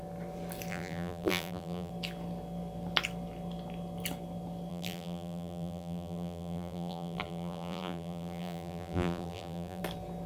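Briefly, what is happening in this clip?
Close-up chewing of a soft red velvet cookie sandwich with cream filling: wet mouth clicks and smacks scattered through, with a few louder ones, over a steady low hum.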